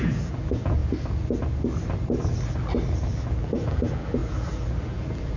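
Chalk writing on a blackboard: a run of about a dozen short, irregular taps and faint scratches as an equation is written out.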